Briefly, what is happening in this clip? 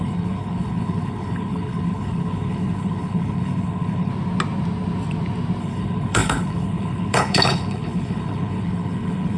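A porcelain ladle clinking and scraping against a stainless steel pot while stirring thick gravy with meat and vegetables.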